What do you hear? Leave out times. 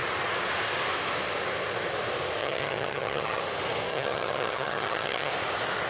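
F-35B Lightning II hovering on its F135 engine and shaft-driven lift fan, a loud, steady jet roar.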